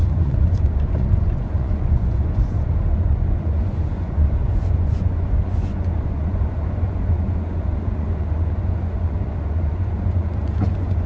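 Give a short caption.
Car cabin noise while driving slowly: a steady low engine and road rumble, with a few short clicks or rattles now and then.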